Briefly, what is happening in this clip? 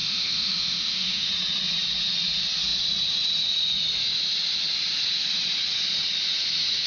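Steam tank locomotive standing at a station platform, letting off steam in a loud, steady hiss.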